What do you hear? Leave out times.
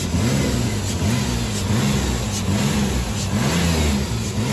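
1998 Ford Ranger's 4.0-litre V6 engine revved by hand at the throttle linkage: it idles.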